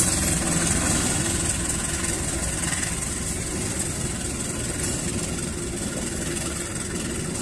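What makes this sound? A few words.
train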